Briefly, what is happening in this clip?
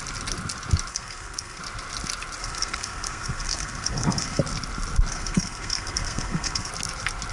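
Underwater ambience picked up through an action camera's housing.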